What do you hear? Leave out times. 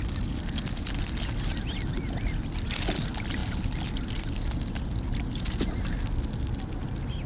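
A flock of Canada geese feeding and jostling in shallow water at a rocky shore: many short splashing and pecking clicks over a steady low rumble.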